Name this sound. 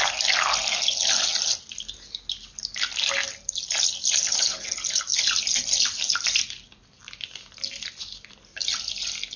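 liquid pouring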